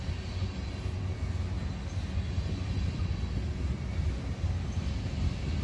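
Union Pacific mixed freight train rolling past, its wheels on the rails making a steady low rumble.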